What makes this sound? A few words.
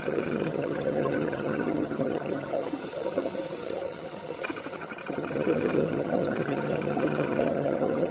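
scuba bubbles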